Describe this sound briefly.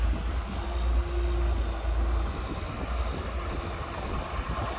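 Oliver 1955 tractor's six-cylinder diesel engine running steadily.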